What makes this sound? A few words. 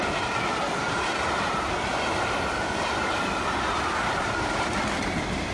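steam train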